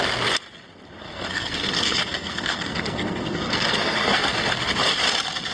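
Brushless electric RC touring car tearing across loose gravel: tyres crunching and spraying stones, with a faint whine from the motor. The sound drops away suddenly just under half a second in, then builds back up and stays loud.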